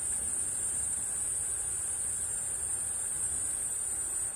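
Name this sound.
cicada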